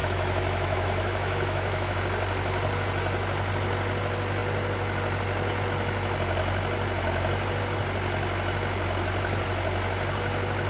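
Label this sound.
backhoe engine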